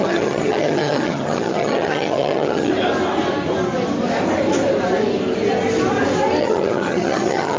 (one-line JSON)
{"title": "Cra 88 con Cll, Medellín, Antioquia, Colombia - Ambiente de cubículos del bloque 10 Universidad de Medellin.", "date": "2021-09-27 11:38:00", "description": "Sonido ambiente de cubículos del bloque 10 de la Universidad de Medellín en la Facultad de Comunicación, se escuchan voces, risas y gritos.\nCoordenadas: 6°13'56.8\"N+75°36'44.8\"W\nSonido tónico: voces hablando.\nSeñales sonoras: risas, gritos e insultos.\nGrabado a la altura de 1.20 metros\nTiempo de audio: 3 minutos con 39 segundos.\nGrabado por Stiven López, Isabel Mendoza, Juan José González y Manuela Gallego con micrófono de celular estéreo.", "latitude": "6.23", "longitude": "-75.61", "altitude": "1578", "timezone": "America/Bogota"}